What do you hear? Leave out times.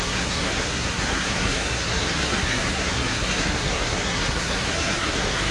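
The steady, loud roar of Huka Falls: the Waikato River's full flow, squeezed through a narrow rock ravine, pouring over the falls into a churning pool.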